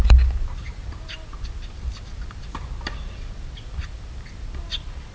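Tennis racket striking the ball once, a sharp crack about a third of a second in. Faint scattered ticks and taps follow.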